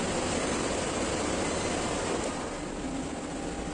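Getra B20 planetary dough mixer's 750 W electric motor running steadily at speed 1. It now starts normally, its faulty start capacitor replaced, where before it would only hum when the start button was pressed.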